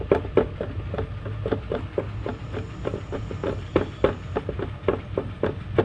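Small electric vacuum pump running with a faint low hum, pulling vacuum on a car's A/C system through a manifold gauge set, with irregular light clicks and taps, about three or four a second.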